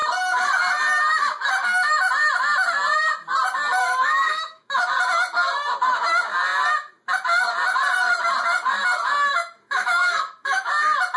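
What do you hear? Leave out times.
Several hand-held goose calls blown at once, a fast, overlapping string of honks that breaks off briefly a few times.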